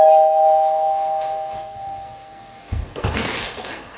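Two-note doorbell chime, a higher note then a lower one, ringing on and fading away over about three seconds. A few low thumps and a rattle follow near the end.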